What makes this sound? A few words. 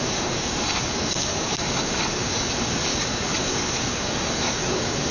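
background noise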